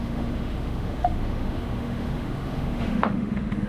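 Steady low rumble of a vehicle engine running, growing slightly louder toward the end.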